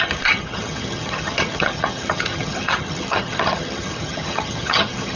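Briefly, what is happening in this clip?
Irregular plastic clicks and taps from the vacuum's brush roll, belt and bearing housings being handled and seated in the floor head.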